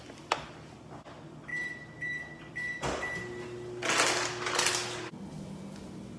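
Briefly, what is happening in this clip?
Microwave oven keypad beeping, about five short beeps at one high pitch as the buttons are pressed.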